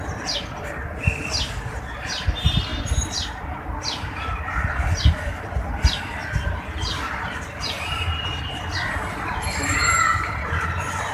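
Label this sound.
bird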